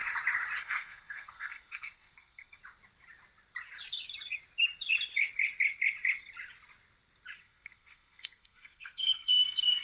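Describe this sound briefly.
Birds chirping and chattering in quick runs of high notes, phrase after phrase with a few short pauses.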